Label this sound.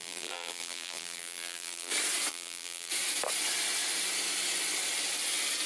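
frying pan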